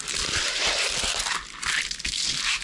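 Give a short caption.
Clear plastic protective film on a diamond painting canvas crinkling as the canvas is handled and pressed flat by hand.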